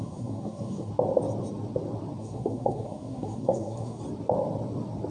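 Marker pen writing on a whiteboard: several short, sharp taps and clicks at irregular intervals as the tip strikes and lifts from the board, over a steady low room hum.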